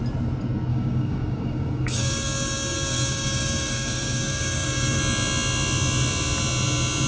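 Ultrasonic probe rig switching on: a steady high-pitched electric buzz made of many tones starts abruptly about one and a half seconds in over a low hum, and then holds steady.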